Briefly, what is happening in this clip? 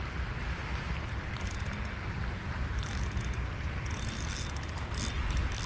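Spinning reel being cranked, its gears giving a steady whir as line is wound in.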